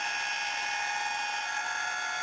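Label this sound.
buzzer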